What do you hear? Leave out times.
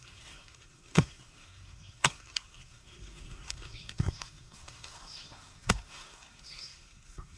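Machete chopping into soil and roots to dig out a plant's root.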